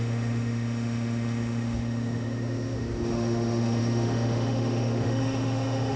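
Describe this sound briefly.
Mazak VTC-16A vertical machining center running.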